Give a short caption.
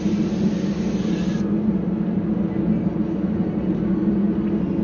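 Gravity-feed spray gun hissing as it sprays a base coat of paint.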